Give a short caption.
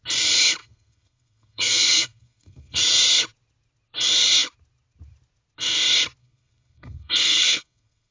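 Barn owlets hissing.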